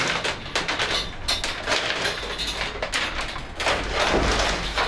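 Bundle of insulated electrical wires being pulled and handled, scraping and rustling against a junction box and conduit, with many irregular clacks and knocks.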